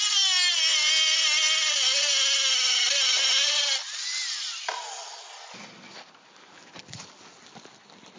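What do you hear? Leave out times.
Angle grinder with a diamond-tipped disc grinding the steel mounting lugs off a Mazda RX8 seat runner.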